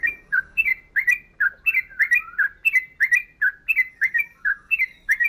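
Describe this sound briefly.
Yellow-vented bulbul (trucukan) singing a long, rapid-fire run of loud chattering notes.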